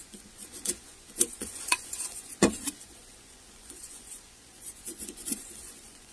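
Pencil scratching lines along a steel ruler on the end of a small pine block, with light clicks of the ruler against the wood. One sharper knock comes a little before halfway, and there is a short run of scratching near the end.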